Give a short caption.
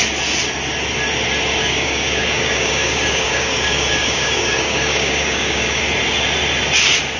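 Steady running hum of a standing WAG-9 electric locomotive while it is uncoupled from a freight train.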